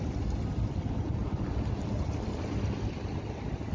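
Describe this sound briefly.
Wind buffeting the camera's microphone on an open beach, a steady, uneven low rumble.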